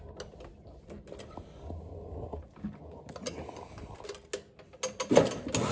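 Scattered clicks and rattles from a rotary floor machine being handled on carpet, then the machine's motor starts near the end and runs with a steady hum and hiss.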